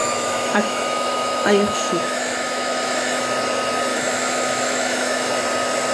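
Handheld craft heat gun running steadily: fan noise with a steady whine and a low hum.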